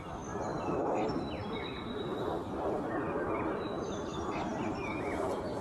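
Outdoor marsh ambience: a steady low background rumble with faint, short bird chirps scattered over it.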